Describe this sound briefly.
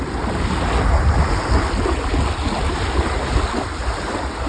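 Small sea waves washing and lapping at the shore, with wind buffeting the microphone in a low rumble and occasional gusts.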